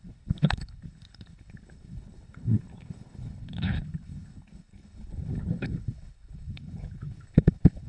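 Sea water sloshing and gurgling against a handheld waterproof camera as it moves from the surface to underwater, a muffled low rumble. Several sharp knocks of handling come about seven and a half seconds in.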